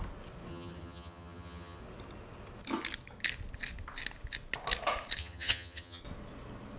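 Pepper mill being twisted over a plate, grinding out black pepper: a run of crackling, ratcheting clicks that starts about three seconds in and stops shortly before the end.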